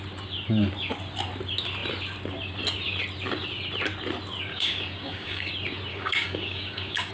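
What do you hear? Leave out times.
A person chewing a fried sweet close to the microphone, with a few sharp clicks.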